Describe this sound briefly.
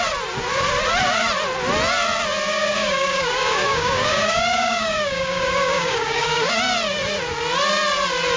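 Small multirotor drone's electric motors whining, the pitch swooping up and down with the throttle.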